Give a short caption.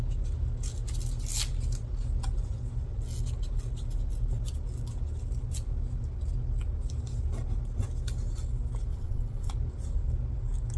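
Paper scraps being handled and shuffled on a desk, giving faint scattered rustles and light taps over a steady low hum.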